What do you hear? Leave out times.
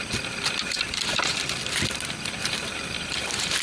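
Dry sticks and brush crackling and snapping as they are gathered and broken by hand, with rustling and footsteps on dry debris.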